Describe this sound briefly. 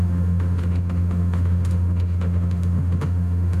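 Computer keyboard typing: scattered, irregular key clicks over a loud, steady low hum.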